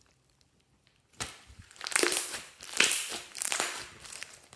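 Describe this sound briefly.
Slime mixed with foam beads being kneaded and squeezed by hand, giving repeated sticky pops, clicks and crackles.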